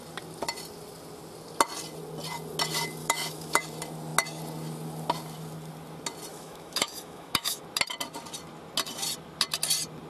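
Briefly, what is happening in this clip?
A metal utensil stirring and scraping in a stainless frying pan while the food in it sizzles, over a steady low hum.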